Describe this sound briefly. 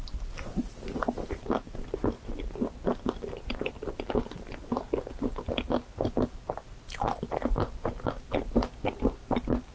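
Close-miked chewing and biting of chocolate-chip-topped cream puffs with whipped cream, soft wet mouth sounds broken by many small sharp crunches at an irregular pace.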